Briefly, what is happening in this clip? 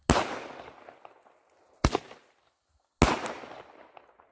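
A 200-gram consumer firework cake ('Cover Yo Ears') going off.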